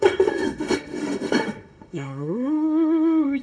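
Heavy enamelled cast-iron lid of a Le Creuset pot being set on and settled against the rim, clattering and scraping for about a second and a half. Then a voice holds one long, rising note.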